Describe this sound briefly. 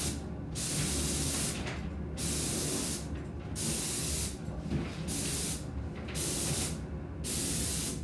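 Graco Ultra Max II 490 PC Pro electric airless paint sprayer gun spraying primer as a hiss that starts and stops sharply with each trigger pull.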